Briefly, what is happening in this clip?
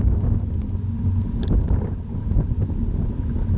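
Steady low rumble of a bicycle rolling on a wet road, with wind buffeting the microphone and the tyres on wet pavement.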